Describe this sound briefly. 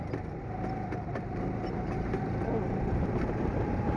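Go-kart's small engine running at speed from the driver's seat, a dense steady rumble with a thin whine held through it.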